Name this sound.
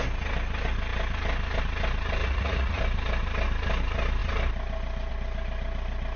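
diesel engine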